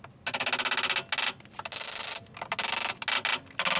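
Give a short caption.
Metal bar clamps rattling and clicking as they are slid into place and tightened on timber beams.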